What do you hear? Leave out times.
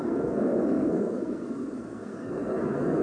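Jet engines of a Tupolev Tu-144 supersonic airliner at takeoff power.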